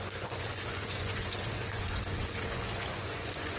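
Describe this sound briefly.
Rounds of cooked rice shallow-frying in hot oil in a pan: a steady crackling sizzle with many fine pops, the rice crusts crisping as they fry golden on the underside.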